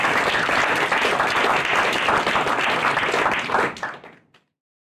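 Audience applauding, a dense patter of many hands clapping, fading out about four seconds in.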